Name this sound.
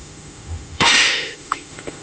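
air rifle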